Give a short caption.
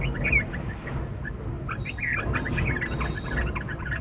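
Red-vented bulbuls calling in quick runs of short, high chattering notes.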